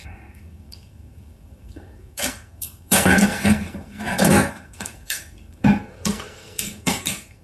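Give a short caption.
Metal chopsticks and a ladle clinking against bowls while empty clam shells are dropped into a stainless steel bowl.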